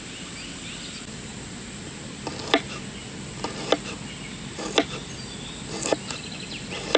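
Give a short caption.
Kitchen knife chopping onion and garlic on a wooden cutting board.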